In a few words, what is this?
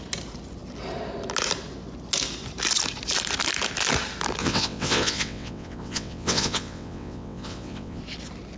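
card pack wrapper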